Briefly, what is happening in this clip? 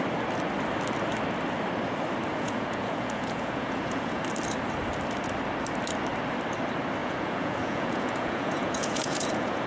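Steady rushing of a white-water mountain river below, an even unbroken noise, with faint high clicks now and then.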